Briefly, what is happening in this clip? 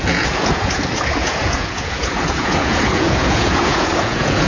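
Water rushing and splashing along the hulls of a Windrider 17 trimaran sailing through choppy water, with wind buffeting the microphone as a low rumble.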